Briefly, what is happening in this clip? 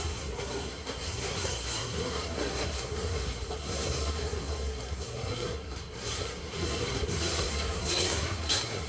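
Kawasaki R211A subway car running along the track: a steady low rumble of wheels on rail with repeated clicks from rail joints.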